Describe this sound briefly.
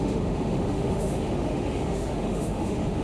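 Steady cabin noise of an Airbus A320 on approach, heard inside the cabin beside the wing. It is a low, even roar of the engines and the air rushing past the fuselage.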